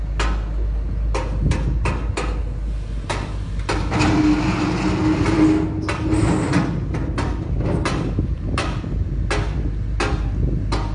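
Sharp knocks and clanks at irregular intervals, over the low rumble of a Komatsu PC210 excavator's diesel engine. About four and a half seconds in, the engine noise grows louder for a couple of seconds with a steady hum.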